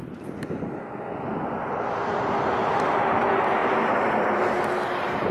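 A motor vehicle passing close by: a rushing noise that swells over the first three seconds and stays loud, with a steady hum through the middle.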